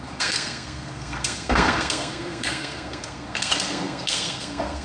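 Climbing hardware on a hanging rope-access harness and webbing lanyard clinking and knocking as the lanyard is handled and adjusted: a scatter of light taps and clicks, with one heavier thump a little under two seconds in.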